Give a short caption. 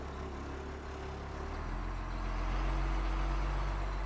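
International dump truck's engine running and revving as the truck backs up.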